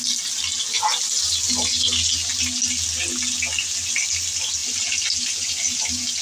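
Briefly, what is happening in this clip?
Vegetables sizzling softly in hot oil in a pan as they are lifted out with a wire-mesh skimmer, with light scrapes and clicks of the skimmer against the pan.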